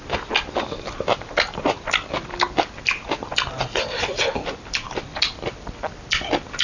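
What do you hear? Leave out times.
Close-miked chewing of fried fish curry and rice eaten by hand, with many short crunches and mouth smacks.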